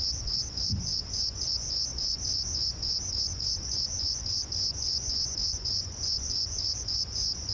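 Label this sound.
cricket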